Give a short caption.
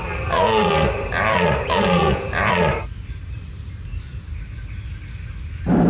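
Red deer stag roaring in the rut.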